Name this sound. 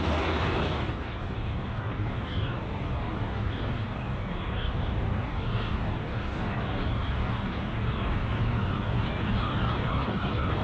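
tram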